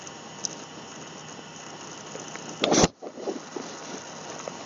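Steady hiss of background noise picked up by a computer microphone, with one short, loud rush of noise about three seconds in.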